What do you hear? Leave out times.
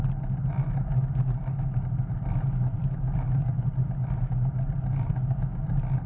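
Steady wind rush and tyre rumble picked up by a camera riding on a bicycle rolling along a paved road, a constant low rumble with no let-up.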